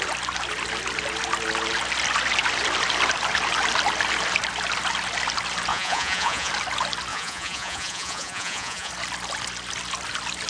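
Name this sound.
river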